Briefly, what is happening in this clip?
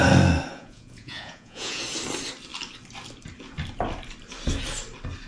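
Wet eating sounds of people eating dal and pork trotters by hand: chewing, lip smacks and slurps.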